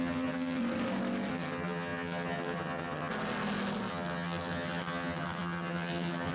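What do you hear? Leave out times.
A field of hobby-class pickup race trucks running together around the track, many engine notes overlapping and rising and falling as the trucks lap.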